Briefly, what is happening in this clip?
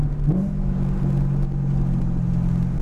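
Supercharged BMW M3's engine heard from inside the cabin, running steadily under way.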